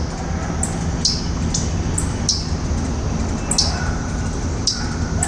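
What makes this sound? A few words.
bird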